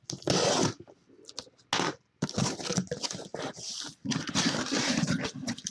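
A box cutter slicing through packing tape on a cardboard shipping box, with a few short sharp strokes. From about two and a half seconds in, cardboard scrapes and rustles as the box is opened and handled.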